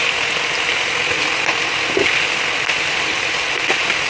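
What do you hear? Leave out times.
Pork and chicken pieces sizzling in hot oil in a wok, a steady hiss.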